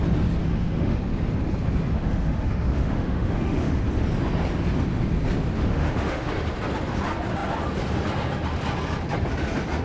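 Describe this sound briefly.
Freight train of covered hopper cars and tank cars rolling past on the nearest track: a steady rumble of steel wheels on the rails with clicking and clanking.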